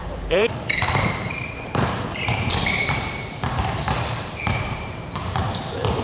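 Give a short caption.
Basketball game in a large, echoing gym: sneakers squeak on the court again and again in short high chirps, mixed with the thuds of the ball bouncing and players' voices.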